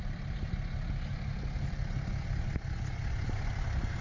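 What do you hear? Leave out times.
Jet-drive outboard on a jon boat under way, its pitch rising and falling over and over as the throttle is worked, with water rushing past.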